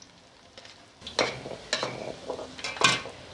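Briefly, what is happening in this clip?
Masa gorditas frying in hot oil, the oil crackling and popping sharply and irregularly over a faint sizzle.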